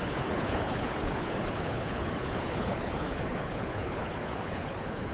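Ocean surf: a steady rushing wash of waves, with no single break standing out.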